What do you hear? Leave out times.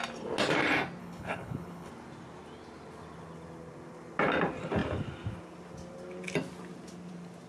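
Fork and knife clinking and scraping against a porcelain plate while eating, in scattered short clatters.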